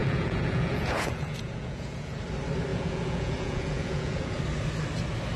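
Steady low rumble, with one sharp click about a second in.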